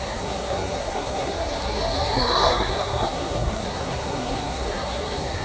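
Small electric RC trainer plane's motor and propeller buzzing high in the air, swelling as it passes about two seconds in, over a steady low rumble of wind on the microphone.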